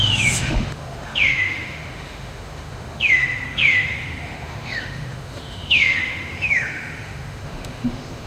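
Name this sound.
bird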